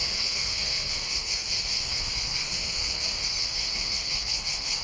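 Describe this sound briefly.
Cicadas buzzing in a steady, dense, high-pitched chorus.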